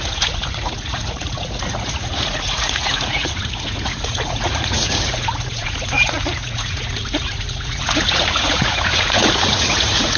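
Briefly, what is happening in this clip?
Water splashing and trickling steadily as a flock of domestic ducks bathes in a shallow, flowing muddy stream.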